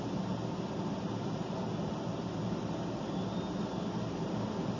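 Steady low hum of an idling vehicle engine, heard from inside a parked vehicle's cabin.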